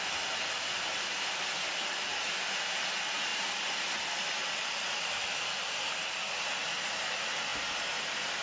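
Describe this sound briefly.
Henry cylinder vacuum cleaner running steadily: a constant rushing motor noise with a high-pitched whine.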